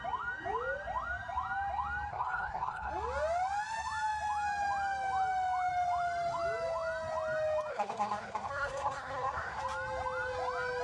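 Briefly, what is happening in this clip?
Several fire truck sirens sounding together, heard from inside a fire truck cab.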